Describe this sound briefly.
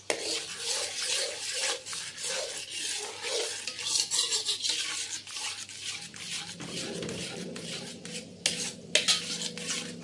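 Perforated metal spoon stirring and scraping thick semolina and gram-flour halwa in a metal pot.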